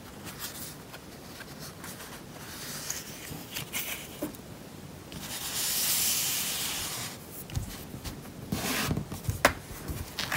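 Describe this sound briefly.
Paper pop-up card being handled by hand.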